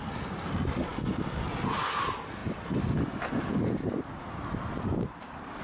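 Car traffic passing close by on a busy road, with wind buffeting the microphone. A short hiss about two seconds in.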